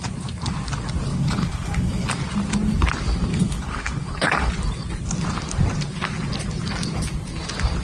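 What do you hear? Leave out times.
Footsteps and scuffs on a narrow paved path, faint and irregular, with a scattering of short sharp clicks over a low outdoor rumble.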